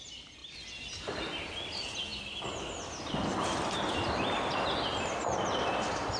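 A large tree falling in the woods: a long rushing crash of trunk and branches that swells over several seconds, loudest about three-quarters of the way through. Birds sing over it.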